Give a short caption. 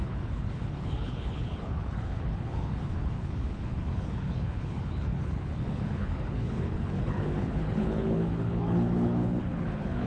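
Street traffic with a steady low rumble of motorbikes and cars.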